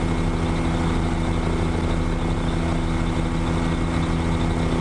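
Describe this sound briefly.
Light aircraft's engine and propeller running steadily at idle while the plane stands still, heard close-up through a camera mounted on the tail.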